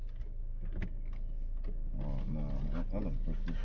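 Steady low hum of a car heard inside the cabin, slowly growing louder, with a few light clicks in the first second and a half. In the second half a person makes a drawn-out, wavering voice sound.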